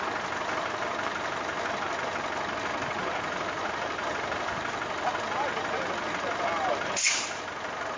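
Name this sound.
compressed air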